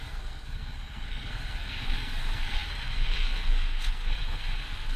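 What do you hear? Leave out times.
KTM 690 single-cylinder dual-sport motorcycle engine running as it is ridden along a rough dirt trail.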